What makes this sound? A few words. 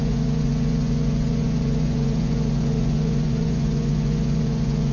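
electrical hum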